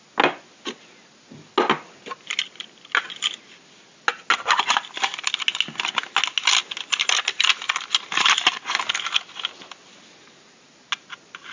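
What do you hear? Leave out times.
Hands handling a plastic Tomy toy train: irregular clicks, taps and crackly rattling of small plastic parts.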